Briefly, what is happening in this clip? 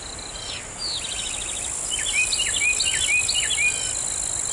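Steady high-pitched shrilling of field insects.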